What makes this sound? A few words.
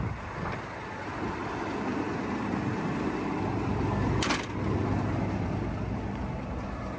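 truck engine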